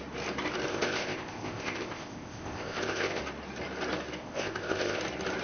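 Usha sewing machine running with its bobbin winder engaged against the handwheel, winding thread onto a bobbin: a fast, even clicking whir that swells and eases about once a second.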